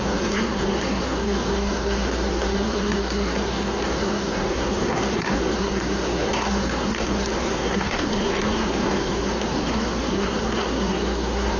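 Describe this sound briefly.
Steady electrical hum, with a few faint, scattered clicks and scrapes over it.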